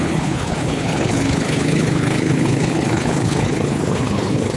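Motorcycle and car engines passing close on a road: a steady engine hum whose pitch drifts slightly up and down, over a constant hiss.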